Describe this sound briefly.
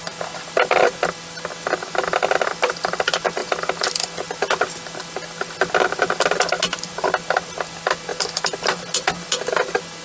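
Light clicks, taps and scraping of the plastic housing halves of a Bosch jigsaw being handled and fitted together by hand, scattered irregularly, with a few sharper clicks.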